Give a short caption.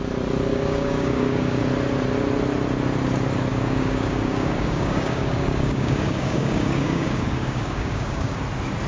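Road traffic: cars and trucks running past on a busy street.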